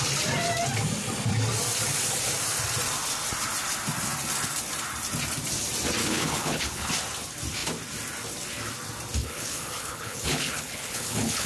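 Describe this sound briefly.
Water running from a handheld shower head into a bathtub and over a wet puppy being rinsed, a steady hiss of spray.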